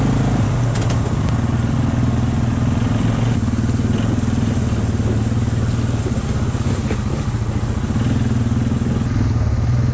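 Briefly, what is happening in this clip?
ATV engine running steadily as the quad is ridden along a dirt trail.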